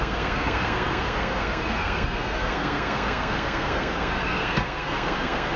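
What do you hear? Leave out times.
Steady road and engine noise inside a moving passenger van, a continuous low rumble.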